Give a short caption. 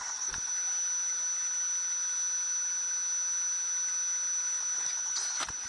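RC car's motor and gears whining, rising and falling in pitch with the throttle.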